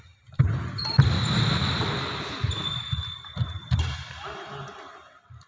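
Badminton rally: rackets striking a shuttlecock a few times, with footsteps on a wooden court. The hits echo as in a large hall.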